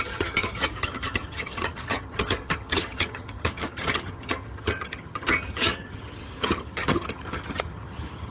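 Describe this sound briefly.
Metal parts of a folding stainless-steel grill clinking and clattering as they are handled and fitted together, in many short irregular knocks.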